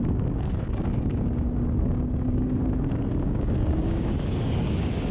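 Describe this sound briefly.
Supercharged Camaro ZL1 1LE and twin-turbocharged 5th-gen Camaro 1LE V8s running flat out in a roll race, with a heavy rush of wind and road noise. The engine note climbs gradually through the pull.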